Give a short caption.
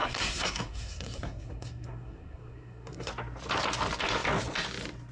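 Paper instruction sheet rustling as it is unfolded and opened out, in several bursts.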